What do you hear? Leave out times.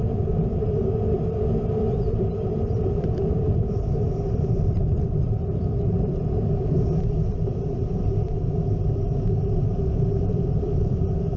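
Steady low rumble of wind and road vibration on a GoPro riding along on a moving gravel bike, with a steady hum running through it.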